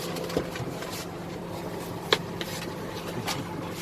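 Idling bus engine with a steady low hum inside the bus. Over it come scuffling and a few sharp knocks, the loudest about two seconds in, as a limp man is dragged along the floor to the door.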